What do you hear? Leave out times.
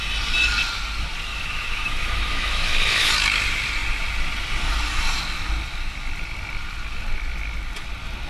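Road and wind noise from riding past a line of stopped trucks: a steady wind rumble on the microphone.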